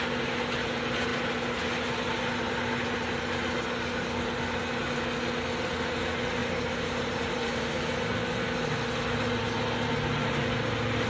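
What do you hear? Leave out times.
Two electric model trains running around their track loops.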